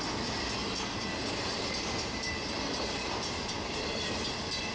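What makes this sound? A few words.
freight train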